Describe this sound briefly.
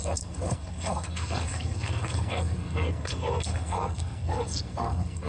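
A Labrador wading and splashing in a shallow brook over a steady trickle of running water. Three sharp, loud splashes or knocks are spread through.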